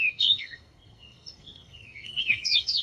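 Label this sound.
bird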